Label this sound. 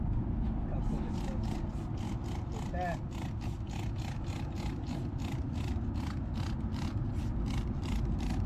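spray bottle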